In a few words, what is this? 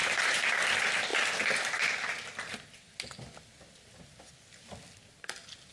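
audience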